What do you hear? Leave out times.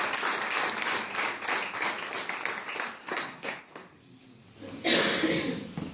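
Small audience applauding.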